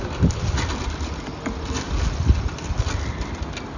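Metal swing chains and hanger hooks clinking lightly and irregularly as a toddler's bucket swing swings back and forth.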